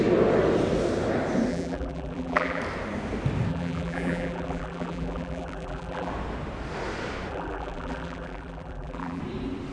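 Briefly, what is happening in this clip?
Congregation noise in a large, echoing church.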